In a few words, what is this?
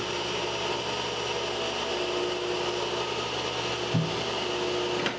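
table saw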